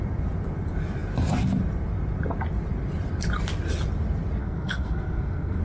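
Close-up eating sounds: the last of a cup of soup drunk down, then chewing, with a quick cluster of sharp clicks and smacks about a second in and a few fainter clicks after.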